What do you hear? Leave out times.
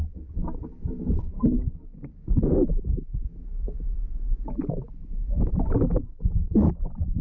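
Lake water sloshing and gurgling in irregular surges as a perforated metal-detecting sand scoop is dug into the lake bottom, lifted and shaken to sift out a find. The water is churned right at the scoop-mounted microphone.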